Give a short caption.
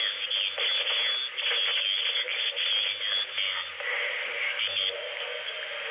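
Uniden Bearcat scanner playing the intercepted transmission of a Uniden DX4534 cordless phone with its voice scramble on: the speech comes through as garbled, unintelligible warbling.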